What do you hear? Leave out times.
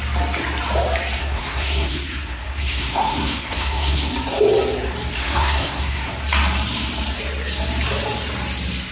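Bathroom tap running into a ceramic washbasin, with a hand splashing under the stream.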